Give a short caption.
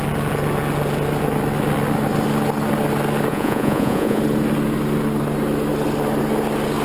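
Rescue helicopter hovering low, its rotor and turbine engine running steadily: a rapid regular beat of the rotor blades under a steady droning tone.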